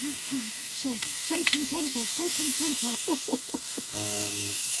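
T-bone steaks sizzling on the hot grill of a Cadac Safari Chef 2 gas barbecue as they are turned over with metal tongs and a spatula, with a few sharp clicks of metal on the grill about one and a half seconds in. A voice murmurs under the sizzle and holds a hummed note about four seconds in.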